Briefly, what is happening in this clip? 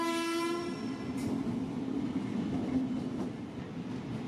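Indian Railways train passing through a station at speed.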